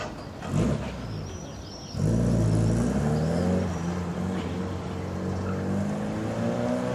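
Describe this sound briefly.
Classic cars driven hard through a cone course on cobbles, engines revving up and down over and over as they accelerate, brake and turn, with tyres squealing at times.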